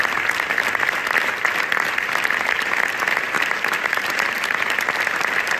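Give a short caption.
Theatre audience applauding a curtain call: dense, continuous hand clapping that keeps an even level throughout.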